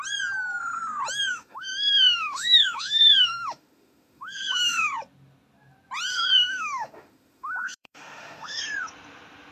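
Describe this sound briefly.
Very young kittens mewing: short, high, thin mews that rise and fall in pitch. A few sparse mews come first.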